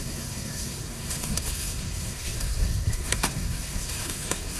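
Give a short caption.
Wet sand handled in a tub of muddy water: water sloshing and dripping as a packed ball of wet sand is lifted and worked by hand, with scattered short crackles of the sand crumbling off. A steady low rumble runs underneath.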